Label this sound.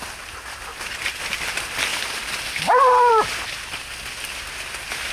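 dog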